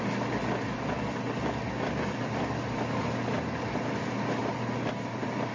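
Electric pressure washer running: the electric motor drives the plunger pump through a V-belt with a steady hum.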